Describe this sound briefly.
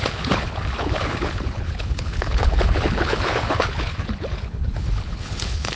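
Splashing water and crackling of dry reeds and grass at the river's edge as a set line with a hooked fish is pulled in to the bank.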